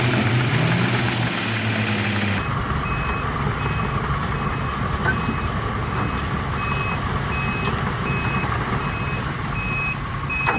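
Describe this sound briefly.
Heavy diesel truck engines running.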